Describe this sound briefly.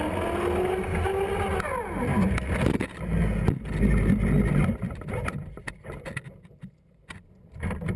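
Traxxas Slash RC truck's motor whining up and down in pitch as it drives and accelerates on asphalt, heard from the onboard camera.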